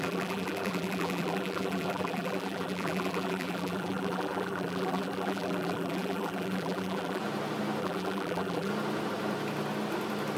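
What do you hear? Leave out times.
Logan metal lathe running under power while taking a cut on the chucked part.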